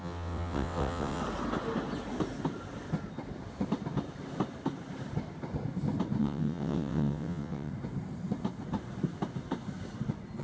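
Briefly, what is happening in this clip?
High Speed Train with Class 43 diesel power cars running along the platform. Its coach wheels clatter over the rail joints in a long run of sharp clicks.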